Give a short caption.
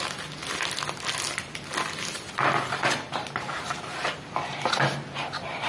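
Cardboard, paper and plastic phone packaging rustling and crinkling in the hands, with a few sharper clicks as the inner box and leaflet sleeve are handled.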